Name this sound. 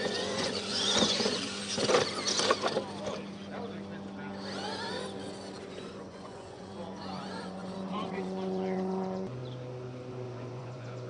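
RC truck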